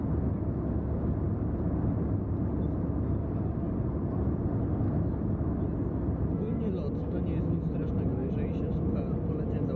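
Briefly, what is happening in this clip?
Steady loud roar of a jet airliner's cabin in flight, engine and airflow noise.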